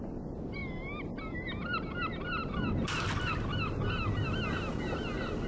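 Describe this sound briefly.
Gulls calling over and over in quick succession over a steady low rush.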